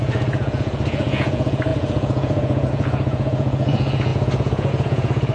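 An engine idling close by: a steady low rumble with rapid, even pulsing.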